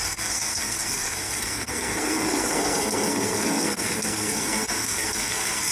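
Steady hiss of falling rain over a low, even city hum.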